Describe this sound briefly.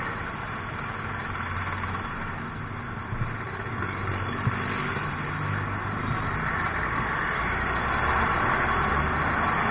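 Yamaha Mio i 125 scooter's single-cylinder engine running while riding in slow city traffic, its note rising and falling with the throttle, under steady wind and road rush.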